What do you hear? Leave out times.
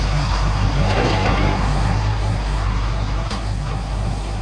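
Flatbed tow truck's engine running steadily while its winch pulls a pickup up the tilted bed.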